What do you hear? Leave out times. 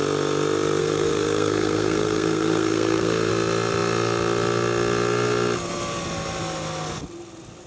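Honda PC50 moped's small single-cylinder engine running under throttle, its note rising slowly as it pulls along.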